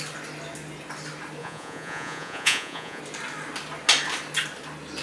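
Eating by hand from steel plates: chewing and mouth noises, with fingers working rice and fish curry on the plate. Three sharp clicks in the second half are the loudest sounds, over a faint steady hum.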